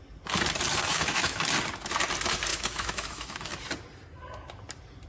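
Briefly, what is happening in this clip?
Plastic bag crinkling and crackling as cornflour is tipped from it into a glass bowl of flour.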